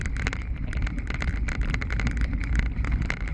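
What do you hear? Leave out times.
Mountain bike riding over a bumpy dirt trail: steady tyre rumble with many small rattles and knocks from the bike over bumps, and wind on the microphone.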